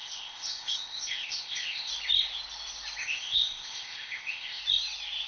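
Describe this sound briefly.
Several wild birds singing.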